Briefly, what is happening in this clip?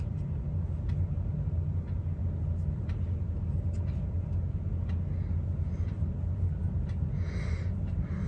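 A steady low hum, with faint soft rubbing and light clicks of a fingertip picking up pressed eyeshadow and rubbing it onto the skin of the forearm.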